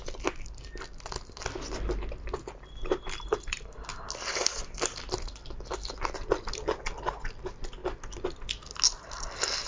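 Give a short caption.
Close-miked crunching and chewing as a large raw marinated prawn is bitten into, shell and all, with many small sharp cracks coming irregularly.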